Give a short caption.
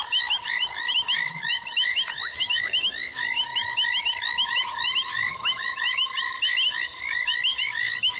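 Dense frog chorus: many overlapping, fast pulsing calls repeat without pause.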